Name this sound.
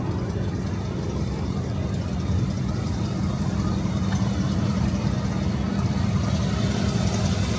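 car engine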